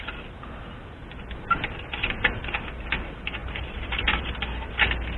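Hard plastic phone cases clicking and rubbing against each other as they are handled and fanned apart: an irregular scatter of faint light clicks and taps.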